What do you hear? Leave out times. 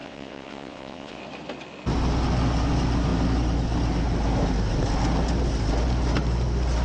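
Willys CJ-2A Jeep driving over loose gravel on knobby ATV tires.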